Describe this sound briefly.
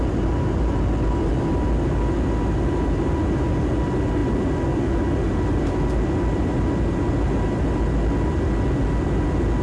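Steady roar of an Airbus A320neo's jet engines and rushing air heard inside the cabin, with a steady high whine over it, as the airliner climbs after take-off.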